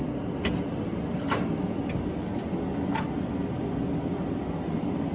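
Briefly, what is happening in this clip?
A steady low mechanical hum.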